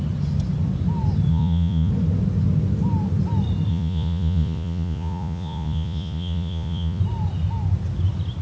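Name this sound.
dove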